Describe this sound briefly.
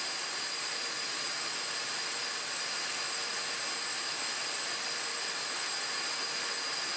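Wet-and-dry vacuum cleaner sucking residual powder off 3D-printed parts through a hose on a robot-held nozzle. The motor starts with a rising whine, runs steadily with a high whine over a hiss.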